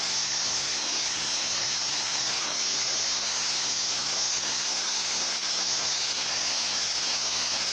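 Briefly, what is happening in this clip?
Heavy rain pouring down steadily on trees and muddy ground, a constant even hiss.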